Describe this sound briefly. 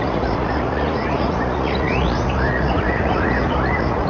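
Steady outdoor background noise with birds chirping over it.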